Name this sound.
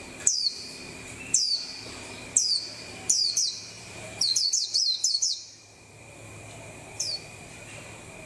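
white-eye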